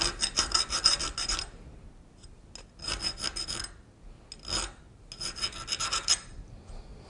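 A small round file rasping on the inside corners of a cast-iron box bed casting held in a vise, cleaning up the cast inside radii. Quick short strokes for about two seconds, a pause, then several shorter spells of strokes.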